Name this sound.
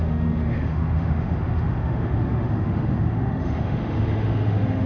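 softball bat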